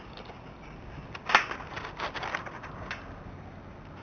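Handling noise as a foam RC MiG-29 jet is worked free of a chain-link fence and set on concrete: rustling with a sharp clack about one and a half seconds in and a few lighter knocks after it.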